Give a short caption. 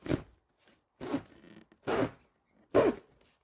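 Knocks and scrapes of handling as plastic-wrapped spools of baler twine are shifted.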